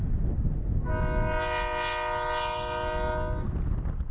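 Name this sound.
train horn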